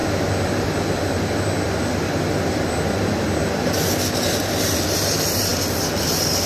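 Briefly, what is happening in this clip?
Electric arc welding: a steady low hum of machinery.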